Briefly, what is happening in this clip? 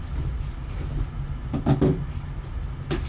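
Gloved hands unpacking a trading card box: light rustling and soft knocks of cardboard, a foam insert and a plastic card holder.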